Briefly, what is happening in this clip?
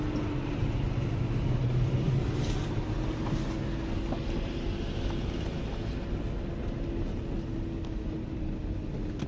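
Car engine running and tyres rolling over a dirt track, heard from inside the cabin; the engine note rises and falls gently with the throttle.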